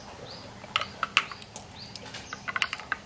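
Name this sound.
marbles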